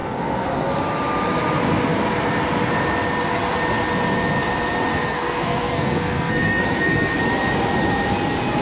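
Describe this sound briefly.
Kaabo Wolf King GT dual-motor electric scooter riding at speed: a thin, high motor whine that drifts up and down in pitch with speed, over a constant rush of wind and tyre noise.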